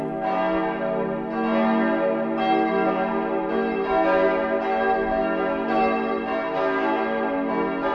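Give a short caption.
Full peal of church bells: all the tower's bells swinging and ringing together in a steady run of overlapping strikes, ringing in the Sunday service.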